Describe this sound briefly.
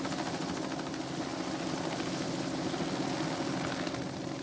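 Robinson R44 helicopter hovering close by.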